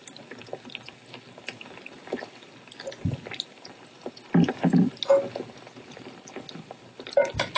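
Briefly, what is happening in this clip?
Coated chicken pieces deep-frying in hot oil: a faint crackling sizzle, broken by a few soft knocks against the pan.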